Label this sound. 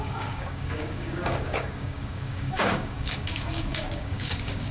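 card pack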